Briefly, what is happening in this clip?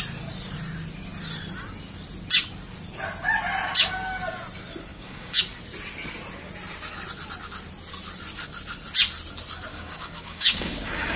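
House sparrow on a motorbike's rear-view mirror.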